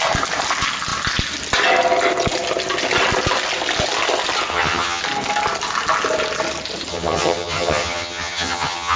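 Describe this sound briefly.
Twin-shaft shredder's hooked steel cutters tearing up an aluminium soda can, a long dense metallic crunching and scraping. After a short lull, a run of sharp cracks and snaps as a hard plastic toy is broken up in the cutters.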